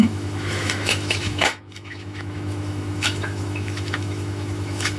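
Two light clicks about a second in as a homemade foam Oreo squishy mirror is handled and closed, then a low steady hum with an occasional faint tick.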